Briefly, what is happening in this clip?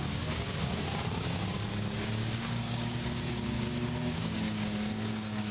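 Several demolition-derby pickup and minivan engines revving up and down over and over at once, loud.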